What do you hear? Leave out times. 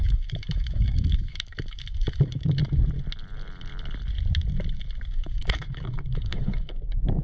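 Muffled rushing and gurgling of water around an underwater camera as a spearfisher swims along the reef, with a few sharp clicks scattered through it.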